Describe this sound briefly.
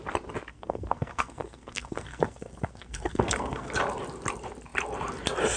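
Crunching and chewing of a deep-fried, panko-breaded shrimp: a dense, irregular run of crisp crackles from the fried coating as it is bitten and chewed.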